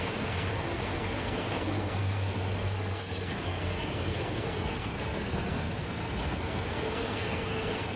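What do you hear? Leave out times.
Enclosed autorack freight cars rolling steadily past: a continuous rumble and rattle of steel wheels on the rails, with high-pitched wheel squeals coming and going.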